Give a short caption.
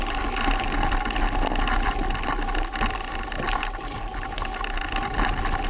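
Mountain bike rolling over a dirt and gravel forest road: a steady rumble of tyres and bike rattle, with sharp knocks now and then as it hits bumps.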